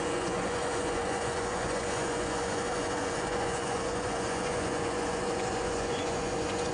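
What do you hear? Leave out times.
Steady mechanical drone with a constant hum, the engines of idling fire-service and emergency vehicles.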